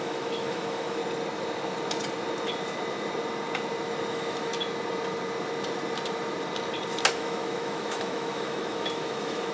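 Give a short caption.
A steady machine hum with a whine, over which come scattered small clicks and taps from handling battery wiring and connectors.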